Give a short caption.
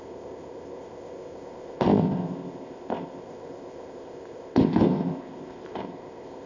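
Aerial fireworks shells bursting one after another.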